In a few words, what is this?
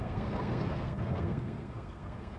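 car interior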